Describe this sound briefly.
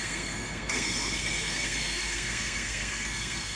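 Class 390 Pendolino electric train pulling away with a steady low rumble from its motors and wheels.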